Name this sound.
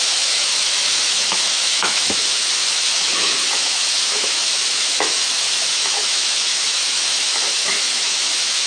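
steam iron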